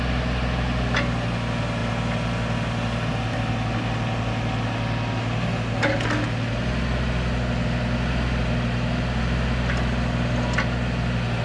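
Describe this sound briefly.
1998 Pel Job EB 30.4 mini excavator's Mitsubishi S3L2 three-cylinder diesel running steadily while the boom, arm and bucket are worked and the upper structure slews. Occasional short, sharp knocks.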